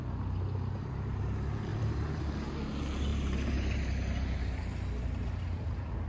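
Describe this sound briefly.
Street traffic.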